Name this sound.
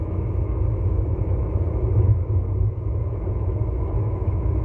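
car interior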